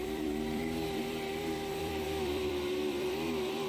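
Orbital sander running steadily on a bus's side skirt panel, sanding down body filler: a whirring motor hum over a sanding hiss, its pitch wavering slightly as the sander is pressed and moved.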